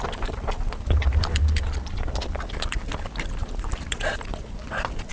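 Close-miked chewing of a mouthful of biryani: wet smacking and clicking mouth sounds in quick, irregular succession, with the squish of rice and curry being gathered by hand.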